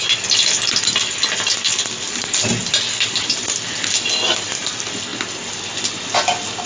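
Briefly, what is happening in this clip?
Cumin seeds, chopped onion and dried red chillies sizzling and crackling in hot oil in a black iron kadhai, stirred with a metal spoon. The frying hiss is steady, with many small pops.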